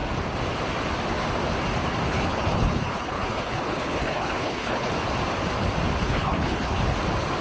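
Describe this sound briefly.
Floodwater rushing past in a steady, even flow, with low gusts of wind on the microphone now and then.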